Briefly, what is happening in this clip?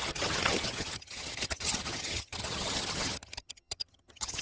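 Handsaw cutting the corners off a clamped wooden block: rasping strokes in runs with short pauses between them.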